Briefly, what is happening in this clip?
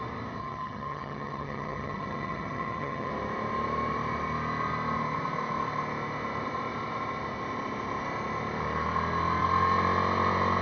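Yamaha Grizzly 550 ATV's single-cylinder four-stroke engine running while the quad is ridden, heard close up from the handlebars.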